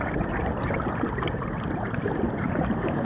Recorded with a pair of JrF D-Series hydrophones and a Marantz PMD661
TX, USA, 12 December 2015